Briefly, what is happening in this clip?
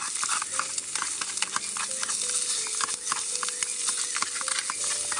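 Stir-frying in a hot pan.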